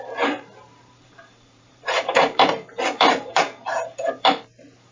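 Computer keyboard and mouse clicks: about a dozen short, irregular taps over two and a half seconds, over a faint steady low hum.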